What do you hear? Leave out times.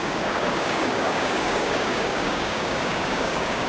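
Surf and breaking waves rushing steadily.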